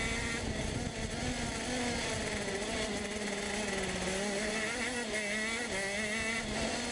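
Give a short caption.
Two-stroke TM kart engine heard on board at race speed, its note dropping several times as the kart slows for the bends and climbing again as it accelerates out of them.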